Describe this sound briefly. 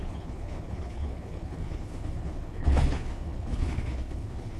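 Cabin sound of a MAN Lion's City articulated bus with a biogas engine under way: a steady low rumble of engine and tyres on the road.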